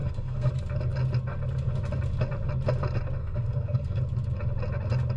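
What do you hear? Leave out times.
ATV engine running steadily as the quad drives over rough ground, with frequent small rattles and knocks throughout.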